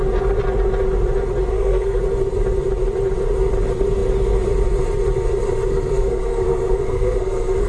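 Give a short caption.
Falcon 9 rocket's nine Merlin 1D engines rumbling steadily as the rocket climbs after liftoff.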